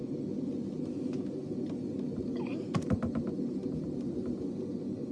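Steady low hum, with a short cluster of clicks and knocks about two and a half seconds in.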